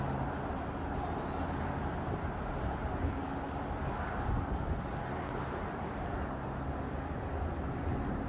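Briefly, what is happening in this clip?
Steady low hum and rushing noise from aboard a cruise ship under way, mixed with road traffic on the causeway below.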